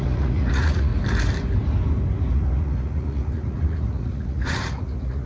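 Fingers smoothing and pressing a thin coil of soft clay into the rim of a hand-built cup: a few short, soft rubbing sounds over a low steady background rumble.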